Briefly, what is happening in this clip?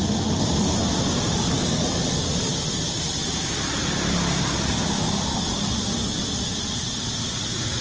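Steady outdoor ambience: a continuous high, even insect drone over a fluctuating low rumble.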